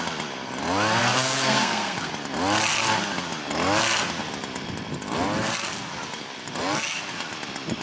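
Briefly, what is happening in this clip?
Stihl gas string trimmer cutting tall weeds.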